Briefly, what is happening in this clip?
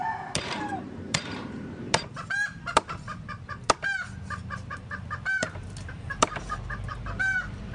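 Meat cleaver chopping pork ribs on a wooden chopping block.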